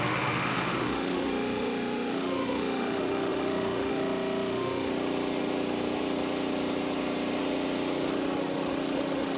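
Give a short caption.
Small gasoline engine of a Frontier portable band sawmill running at working speed while the bandsaw blade cuts a board off a large red oak log.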